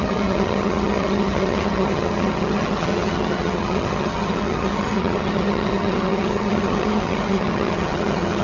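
Airbrush spraying paint onto small plastic exhaust stubs, its hiss coming in about six spells broken by brief pauses, over a steady low hum.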